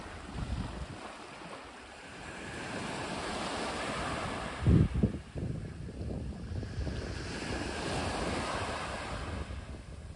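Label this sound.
ocean waves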